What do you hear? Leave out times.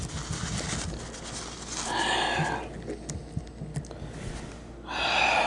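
A crumpled paper towel rustling as it is handled and dabbed against a baked polymer-clay figure.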